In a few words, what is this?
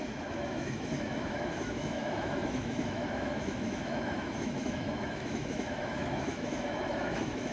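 freight train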